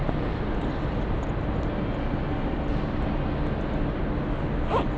Ruzafa, Valencia, Valencia, España - Estación de Valencia